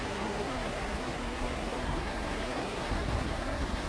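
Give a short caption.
Steady noise of sea surf breaking on the shore, with wind buffeting the microphone.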